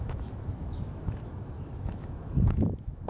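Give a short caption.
Wind buffeting the microphone, a steady low rumble.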